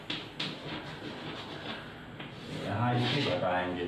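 Chalk writing on a chalkboard: a few sharp taps and scratchy strokes as digits are written. A man's voice is heard briefly about three seconds in.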